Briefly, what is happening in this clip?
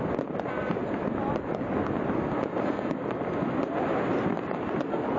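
Many fireworks and firecrackers going off at once: a continuous dense crackle of pops and bangs.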